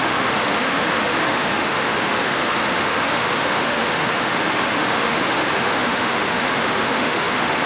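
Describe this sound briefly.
A steady, even rushing hiss with no pauses.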